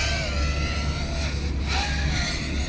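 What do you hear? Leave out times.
FPV freestyle quadcopter's brushless motors and propellers whining, the pitch sweeping up and down as the throttle changes.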